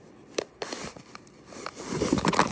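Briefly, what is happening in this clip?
A cat moving inside a paper bag: rustling and scratching of the paper.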